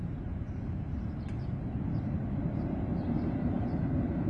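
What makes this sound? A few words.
train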